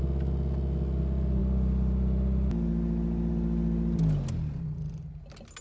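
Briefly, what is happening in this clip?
A few clicks.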